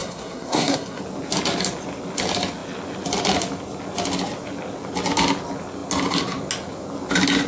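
Hand-crank can opener being turned around a metal tin, clicking in short repeated bursts about every half second to second as the tin is cut open.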